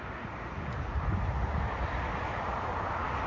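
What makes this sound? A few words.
jet engine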